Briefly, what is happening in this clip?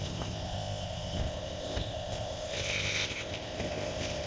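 Gas-powered string trimmer running steadily as it cuts through tall weeds.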